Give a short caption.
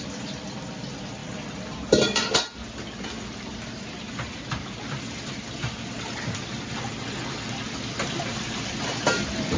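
Steel ladle clanking and scraping in a wok, with scattered sharp metal clanks.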